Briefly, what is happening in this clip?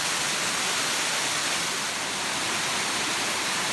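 Waterfall pouring down a rock face into a pool.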